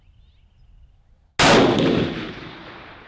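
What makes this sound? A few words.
rifle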